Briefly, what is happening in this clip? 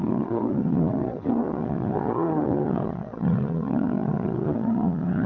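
Lions fighting, with continuous growling and snarls.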